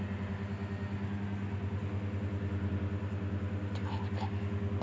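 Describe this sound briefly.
A steady low electrical or mechanical hum with several even tones runs throughout.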